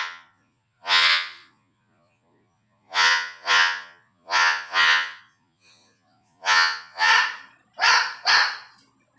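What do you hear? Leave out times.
A white cockatoo and a small dog trading barks, the cockatoo mimicking a dog's bark. There are over twenty short, loud barks, mostly in quick pairs or threes.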